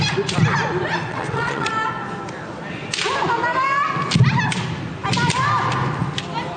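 Kendo sparring: bamboo shinai clacking together and striking the armour, with bare feet stamping on the wooden floor. Loud kiai shouts with rising and falling pitch come about three and a half seconds in and again near the end.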